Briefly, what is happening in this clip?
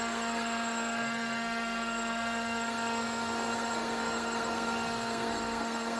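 Electric motor and pusher propeller of an AXN Clouds Fly Floater Jet RC plane, heard from a camera mounted on the plane.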